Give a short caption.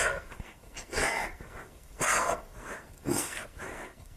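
A woman's heavy exertion breathing during weighted crunches.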